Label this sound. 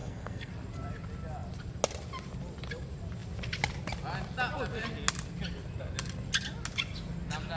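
takraw ball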